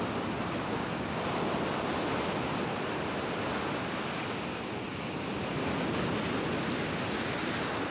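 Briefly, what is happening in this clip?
Sea waves breaking on a rocky shore.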